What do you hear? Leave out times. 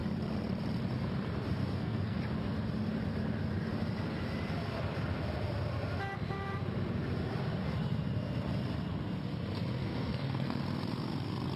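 Continuous rumble of many Harley-Davidson V-twin motorcycle engines riding past in a long procession.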